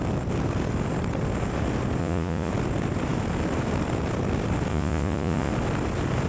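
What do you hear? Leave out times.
Motorcycle engine and exhaust running at a steady cruise, mixed with a constant rush of wind and road noise, with no revs rising or falling.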